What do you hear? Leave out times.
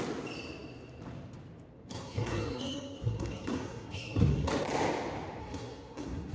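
A squash rally: the ball is struck by racquets and smacks off the walls and glass at an uneven pace, with short high squeaks from court shoes on the hardwood floor between the hits.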